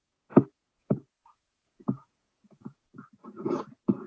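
Scattered soft knocks and clicks from someone handling a computer at a desk, about five of them at uneven intervals, then a short flurry of taps with a brief rustle near the end. They are picked up by a video-call microphone.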